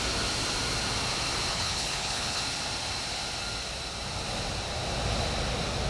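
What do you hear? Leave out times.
An F-35's single Pratt & Whitney F135 turbofan running as the jet taxis past: a loud, steady jet noise with a high whine on top.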